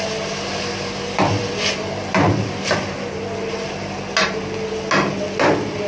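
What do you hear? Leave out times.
Metal ladle knocking and scraping against an aluminium cooking pot while stirring minced meat.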